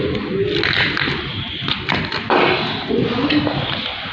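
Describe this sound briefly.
Knife scraping scales off a fish and knocking on a wooden chopping block: a series of short, sharp scrapes and clicks.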